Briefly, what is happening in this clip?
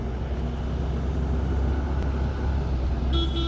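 Steady low outdoor rumble.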